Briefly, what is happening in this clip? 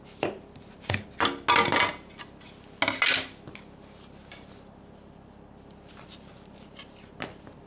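A flat metal blade prying a cut-out wooden piece loose from the board beneath, with wood knocking and scraping as the pieces are lifted.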